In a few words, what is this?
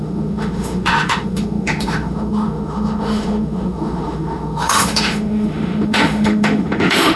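hand tools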